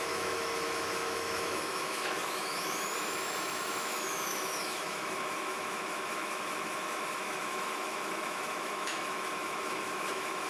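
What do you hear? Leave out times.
Milling machine running with an end mill cutting a slot in a small metal part: a steady mechanical whine with a constant tone.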